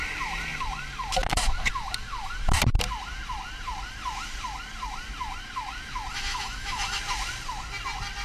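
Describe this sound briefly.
Ambulance siren sounding a rapid yelp.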